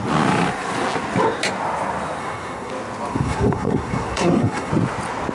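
Rustling and knocking as someone climbs out of a pickup truck's cab, with a sharp click and then two loud thumps about a second apart near the end, the truck's door being shut.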